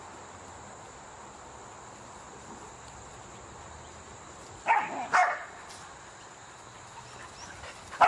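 Dog barking: two sharp barks about five seconds in, half a second apart, and another near the end, over a steady faint hiss.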